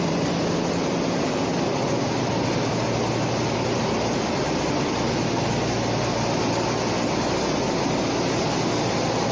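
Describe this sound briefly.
Ship's engine room machinery running: a loud, steady drone of engines, motor-driven pumps and ventilation together, with a few constant low hums.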